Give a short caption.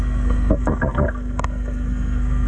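Underwater hum of a boat engine: a steady low drone with a constant tone.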